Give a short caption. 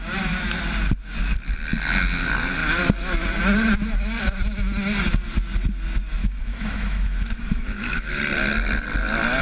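Motocross dirt bike engine, ridden hard, revving up and down again and again as the throttle is opened and closed, over a steady low wind rumble on the microphone and scattered knocks.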